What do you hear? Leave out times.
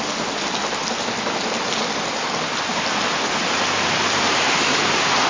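Heavy rain pouring down: a steady, dense hiss with many fine drop ticks.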